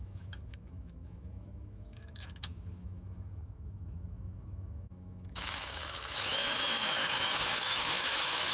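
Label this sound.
power ratchet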